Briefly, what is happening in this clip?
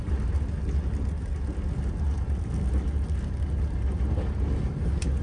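Steady low rumble and clatter of a moving passenger train, heard from inside the carriage, with the hiss of hot water running from the carriage's boiling-water dispenser into a noodle cup.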